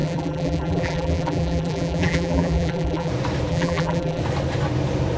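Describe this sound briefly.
Mantis shrimp and crabs being turned and stirred with tongs and a spatula in a frying pan, the utensils clacking against the pan now and then.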